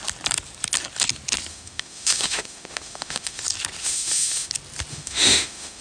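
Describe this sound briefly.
Thin clear plastic card sleeve crinkling and rustling in the hands as a trading card is slid into it: a faint run of small crackles and clicks.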